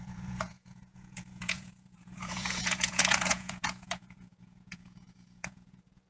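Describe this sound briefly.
Thin plastic fish bag crinkling and rustling as a small aquarium net is worked around inside it.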